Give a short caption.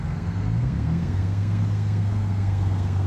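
2001 Nissan R50 Pathfinder's 3.5-litre V6 engine running as the SUV drives slowly past.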